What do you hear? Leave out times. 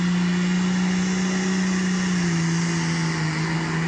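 International 966 tractor's engine running loud at full throttle under the load of a pulling sled, its pitch holding steady and wavering slightly as the load shifts.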